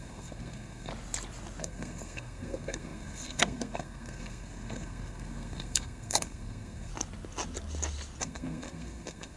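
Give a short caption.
A person chewing and biting food close to the microphone, with many scattered sharp clicks over a low steady rumble.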